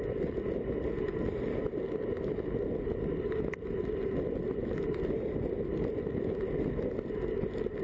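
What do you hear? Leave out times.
Steady, loud wind rumble on an action camera's microphone during a fast bicycle descent at about 40 km/h.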